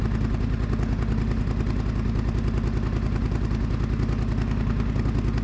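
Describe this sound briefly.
2021 Polaris Sportsman 850 Highlifter's twin-cylinder engine idling through a newly fitted Big Gun slip-on exhaust, just after its first start, with a deep, raspy note and a slight chop in the idle.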